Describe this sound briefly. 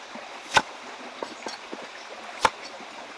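Kitchen knife cutting a peeled potato on a wooden chopping board.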